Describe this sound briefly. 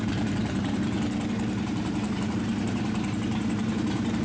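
Three motorcycles idling together at a steady loud level: an Indian FTR 1200 V-twin on a Toce low-mount full exhaust, a Harley-Davidson Roadster V-twin on Vance and Hines shorty pipes, and a Honda Hornet 600 inline-four on unbaffled slip-ons.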